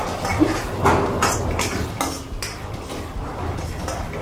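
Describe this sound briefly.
Steel spatula scraping and clinking against a metal kadhai in quick, irregular strokes as chopped onions are stirred while they sauté in oil.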